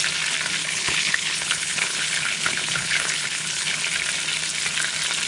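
Whole fish frying in hot oil in a pan: a steady sizzle with many small pops and crackles of spattering oil.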